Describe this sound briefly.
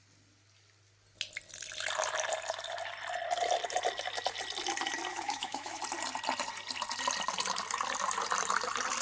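A metal spatula stirs and scrapes onions and spices frying in a pan.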